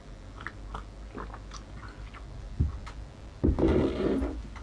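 A person quietly sipping hot tea from a ceramic mug, with small mouth and swallowing sounds, then a knock about three and a half seconds in as the mug is set down on the workbench, followed by a brief shuffle.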